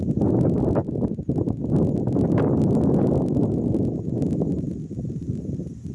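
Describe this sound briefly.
Outdoor wind buffeting a phone microphone.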